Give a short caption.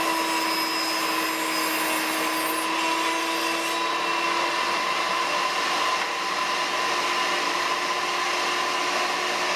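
Benchtop table saw running and cutting cedar boards: a steady motor whine with rough cutting noise over it.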